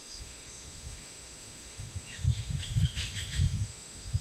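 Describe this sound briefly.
Insects trilling with a steady high-pitched buzz and a fast pulsing chirp under it, while a bird gives short falling calls now and then.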